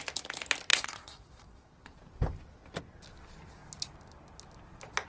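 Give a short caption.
Hands handling paper and plastic toy packaging.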